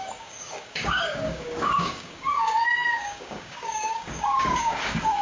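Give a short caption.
Rhodesian Ridgeback puppy whining: a string of short, high whines, most sliding down in pitch.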